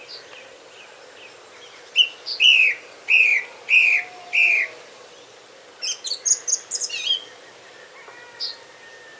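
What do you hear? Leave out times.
Songbirds singing in a dawn chorus.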